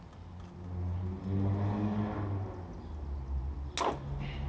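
A very tight bolt on a motorcycle's front brake caliper breaks loose with a single sharp crack about four seconds in, under a 5 mm hex key. A softer, strained sound of effort comes before it.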